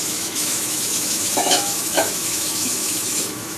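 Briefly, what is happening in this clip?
Kitchen tap running into a sink while a container is washed by hand, with sharp knocks and clinks of dishware.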